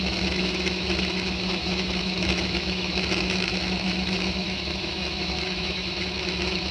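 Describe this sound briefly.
Motorcycle engine running at a steady cruising speed, with road and wind noise.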